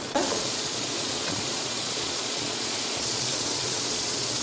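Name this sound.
frying food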